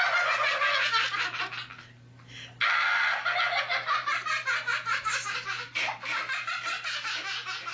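High-pitched laughter, like a child's, in rapid fits: a long bout, a break of about a second a couple of seconds in, then another long bout that slowly fades toward the end.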